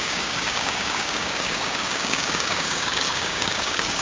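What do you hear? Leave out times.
Steady rushing of a small mountain headwater stream.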